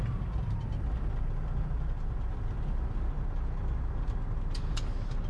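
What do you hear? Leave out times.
Semi truck's diesel engine running with road noise, heard from inside the cab while driving.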